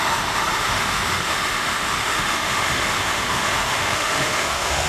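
Ryobi brushless cordless impact driver hammering a lag screw into a timber beam, the rapid impacts blurring into one steady, loud rattle under load.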